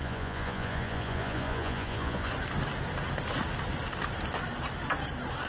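A cardboard box being torn open by hand: tape ripping and cardboard crackling in many small sharp clicks, over a steady low background rumble.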